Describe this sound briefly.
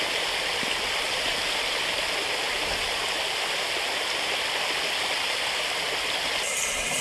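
A stream running steadily.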